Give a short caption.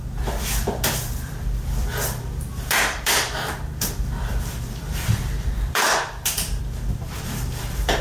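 Hand claps and slaps from two people doing a clapping handshake routine: sharp strikes in short irregular groups.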